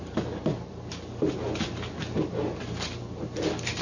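Hands patting and pressing pie-crust dough flat on wax paper, giving soft irregular pats and brief paper rustles, about one every half second.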